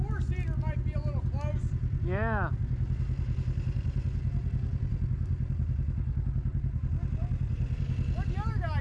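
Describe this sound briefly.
Side-by-side UTV engine running steadily with a deep, even hum.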